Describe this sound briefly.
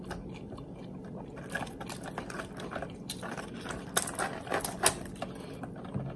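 Close-up crunching and chewing of loaded nachos: tortilla chips and Flamin' Hot Doritos under cheese and toppings, with irregular crisp crunches.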